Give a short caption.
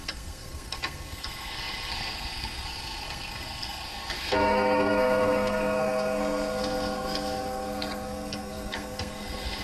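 Wall clock with the crossed-arrows mark ticking steadily.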